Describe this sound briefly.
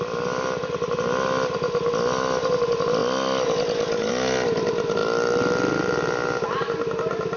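Small children's dirt bike engine revving up and down over and over, its pitch rising and falling with each short opening of the throttle.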